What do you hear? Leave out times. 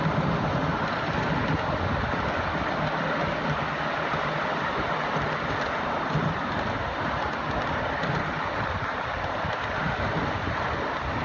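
A 7¼-inch gauge ride-on miniature railway train running steadily along its track, the carriage wheels rumbling and clicking on the rails.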